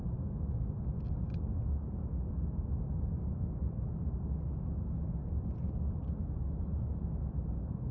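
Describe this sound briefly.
Steady cabin noise inside an Airbus A350-900 descending on approach: a low rumble of airflow and its Rolls-Royce Trent XWB engines, heard through the fuselage.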